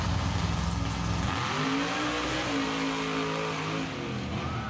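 Monster truck engines racing at full throttle: after a heavy low rumble, the engine note rises sharply about one and a half seconds in, holds high, and drops away near the end, over the steady noise of the arena crowd.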